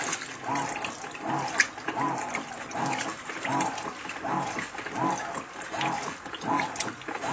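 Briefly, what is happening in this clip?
Electrolux Ecologic top-load washer agitating a water-filled load of bedding and towels.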